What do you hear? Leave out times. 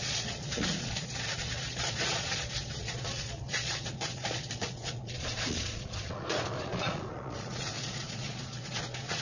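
A thin crinkly wrap sheet rustling and crinkling as it is pulled over hair and tucked in around the head.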